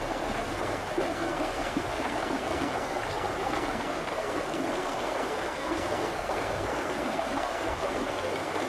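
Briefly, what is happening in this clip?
Shallow river rushing steadily over rocks and small rapids.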